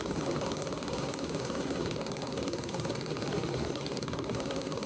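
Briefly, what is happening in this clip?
Inboard engines of motorised wooden fishing boats running steadily as they come in through the surf, with a low rumble and a knocking beat mixed into sea noise.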